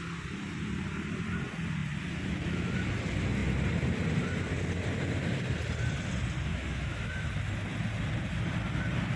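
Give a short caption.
Water pouring over a concrete canal weir.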